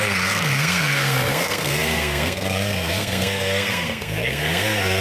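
Dirt bike engine revving up and down over and over under load, its pitch rising and falling about once a second as the throttle is worked on a muddy climb.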